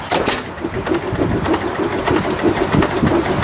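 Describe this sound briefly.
1917 Waterloo Big Chief 4.5 HP single-cylinder hit-and-miss engine running on petrol.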